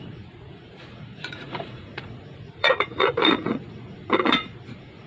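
Metal lid clanking and clinking against a metal cooking pot as it is set on. A quick run of clanks comes about three seconds in, and a shorter one about a second later.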